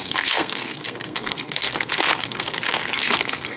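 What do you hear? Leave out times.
Foil wrapper of a Yu-Gi-Oh! Magic Ruler booster pack crinkling and tearing as it is pulled open and the cards are slid out.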